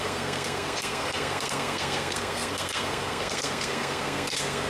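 Irregular light clicks and taps from bolts and plastic cable clips being handled on a Nissan Leaf electric drive unit, over a faint steady hum.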